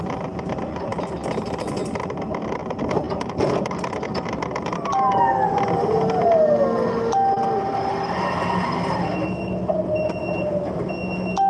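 Forklift on the move with rattling clicks, then a motor whine that falls in pitch as the truck slows about halfway through. Near the end a warning beeper sounds three short beeps about a second apart.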